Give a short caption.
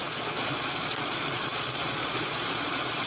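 Ambience track of a wood fire crackling and rain falling.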